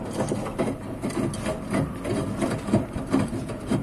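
A 1600-rpm front-loading washing machine running its wash: the drum turning with laundry and water sloshing inside, and irregular soft clicks and knocks several times a second.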